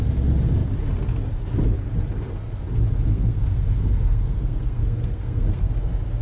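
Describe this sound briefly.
In-cabin road noise of a 2020 Nissan NV350 diesel van on the move: a steady low rumble of engine and tyres on a wet road.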